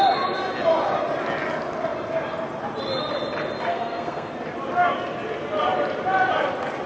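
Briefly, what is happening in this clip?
Many overlapping shouting voices of football players and coaches during drills, echoing in a large indoor practice hall, with scattered sharp thuds and claps.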